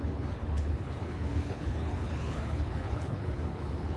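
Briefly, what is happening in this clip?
Street ambience of a city avenue: a steady low rumble of traffic, with a few faint clicks.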